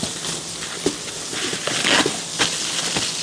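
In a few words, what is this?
kitchen tap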